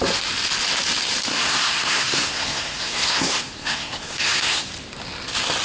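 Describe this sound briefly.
Plastic bubble wrap crinkling and crackling as it is handled and pulled off a boxed item.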